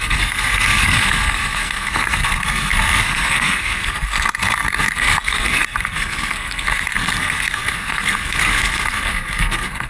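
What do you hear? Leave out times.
Strong gusting wind on the camera microphone, a steady loud rush with a low rumble and scattered sharp knocks.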